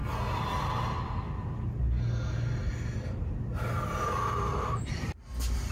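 A man breathing hard with effort: two long, heavy breaths out, a couple of seconds apart, over a steady low hum. The sound cuts off suddenly near the end.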